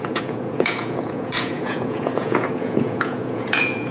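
A handful of sharp clicks and light clinks from a spice jar and a measuring spoon being handled as the jar's plastic cap comes off, the loudest about one and a half seconds in and one with a short ring near the end.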